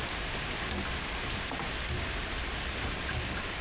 Berlin Bürknerstr., backyard window - spring rain
nice spring rain in the backyard, drops on the garbage bins
(Sony PCM D50)
Berlin, Germany